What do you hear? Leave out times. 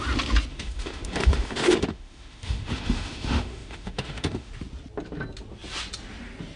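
Tools and parts being rummaged through in plastic bins and cases on shelves: irregular clatter, knocks and rustling of metal and plastic.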